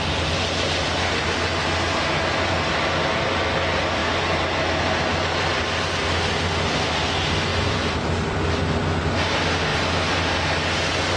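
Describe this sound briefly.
Stahl Maxi CNC robotic buffing machine running: its spinning cloth buffing wheel and drive motor make a steady loud hiss over a low hum while a femoral knee implant is polished against the wheel.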